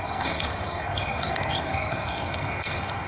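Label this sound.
loppers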